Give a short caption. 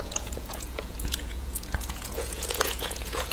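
Close-miked mukbang eating sounds: a person chewing and biting into curried meat with flatbread eaten by hand, with many small wet clicks and smacks.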